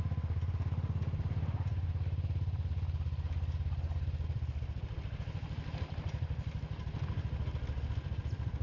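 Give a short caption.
Motorcycle engine running steadily as the bike travels along a dirt track.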